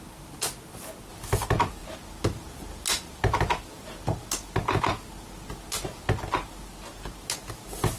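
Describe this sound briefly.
A rubber stamp on a clear acrylic block being tapped on an ink pad and pressed onto card on a table.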